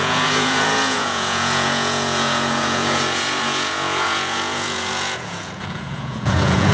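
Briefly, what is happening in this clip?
Dodge mega truck's engine revved high and held there.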